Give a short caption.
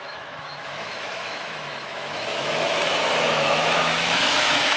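DFSK mini truck's 1.3-litre petrol engine driving by.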